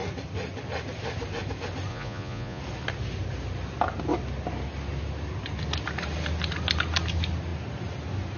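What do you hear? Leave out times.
Small splashes and clicks of water in an aluminium basin as a wet puppy is washed by hand.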